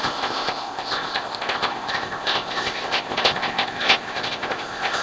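Hand screwdriver turning a screw to fasten a graphics card's bracket into a PC case's expansion slot: a rapid, uneven run of small metallic clicks and scrapes.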